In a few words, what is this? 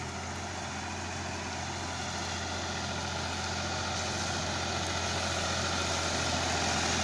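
tractor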